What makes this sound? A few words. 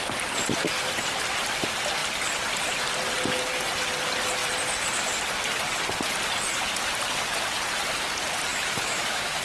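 footsteps in snow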